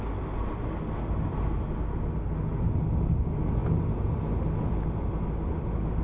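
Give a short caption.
A car driving along a narrow paved country lane, heard from inside the cabin through a dash cam's microphone: steady engine and tyre noise with a low rumble.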